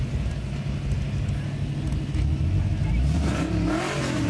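A car engine running at idle, then revved near the end, its pitch rising and falling.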